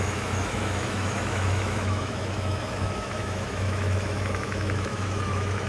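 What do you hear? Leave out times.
XWOW R2 robot vacuum-mop running as it turns in place in front of its base station to dock: a steady low motor hum that swells and fades, with a faint whine above it.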